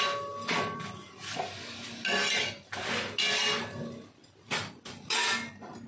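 Steel spatula clinking and scraping on a flat tawa griddle as the cooked parathas are lifted off, then the tawa knocking against the stove as it is lifted, about seven sharp metallic clinks with short ringing.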